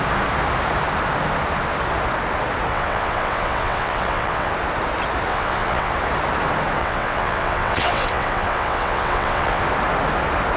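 Steady outdoor background hiss, broken about seven and a half seconds in by a sudden sharp impact with a quick second knock right after it, a hit sound in a horror scene.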